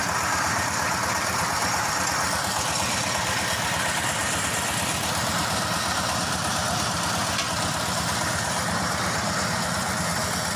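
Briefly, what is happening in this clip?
Small stationary diesel engine running steadily, driving a bore-well drilling rig.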